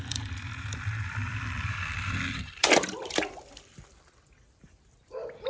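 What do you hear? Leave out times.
Small plastic toy monster truck rolling down a glitter-covered ramp with a steady rough hiss.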